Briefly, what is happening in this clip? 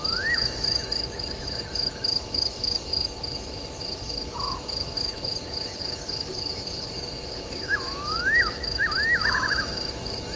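Night insect chorus, a steady fast high pulsing.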